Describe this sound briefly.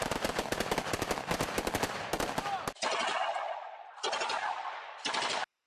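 Automatic gunfire in long runs of rapid shots, broken off abruptly several times.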